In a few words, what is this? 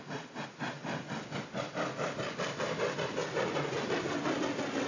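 steam locomotive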